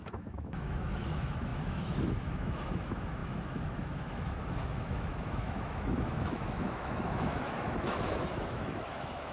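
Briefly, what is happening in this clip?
Road and engine noise from inside a moving car driving alongside a car-carrier truck.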